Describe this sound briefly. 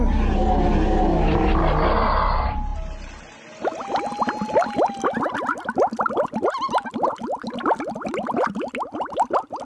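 Dubbed creature calls for a toy dinosaur.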